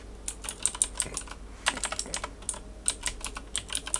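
Typing on a computer keyboard: an uneven run of quick keystrokes as a web address is typed in.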